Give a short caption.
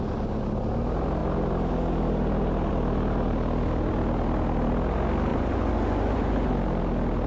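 A boat engine running loud and steady, its pitch easing down and back up several times with the throttle.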